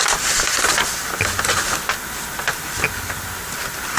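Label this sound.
envelope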